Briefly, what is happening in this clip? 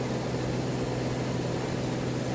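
A steady engine drone that runs on evenly.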